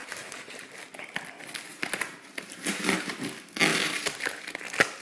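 Plastic wrapping crinkling and a cardboard shipping box rustling as it is handled, in irregular bursts with small clicks. It is louder about two and a half to three and a half seconds in, and there is a sharp click near the end.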